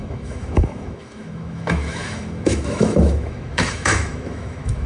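Scattered light taps and knocks from kitchen handling: hands working a sheet of homemade pasta dough on a floured stainless-steel worktop and reaching into a plastic flour tub, about half a dozen separate clicks.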